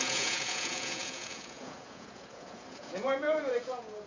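Stick-welding arc on a steel pipe joint, a steady crackling hiss that dies away about halfway through as the arc is broken. A short burst of a man's voice follows near the end.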